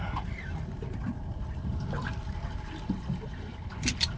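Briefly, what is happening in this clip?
Steady low rumbling noise of wind and water around a small boat at sea, with scattered clicks and knocks of fishing gear being handled.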